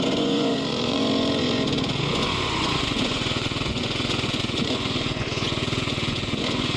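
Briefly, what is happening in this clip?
Dirt bike engine heard from the rider's own bike, its pitch rising and falling over and over with the throttle while riding a rough trail. Under it there is a continuous rushing noise.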